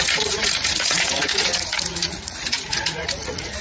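Small brown river-rock pebbles pouring out of a bag onto pond stones: a rapid clatter of many small stone clicks that thins out toward the end, with faint talk behind.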